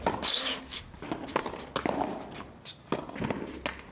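Tennis ball being struck by rackets and bouncing on a hard court during a practice rally: a series of sharp, irregular pops. There is a brief scraping hiss about half a second in.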